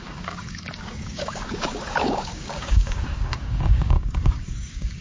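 A hooked trout splashing and stirring the water at the surface as it is played in toward the bank, with heavy low thumps about three and four seconds in.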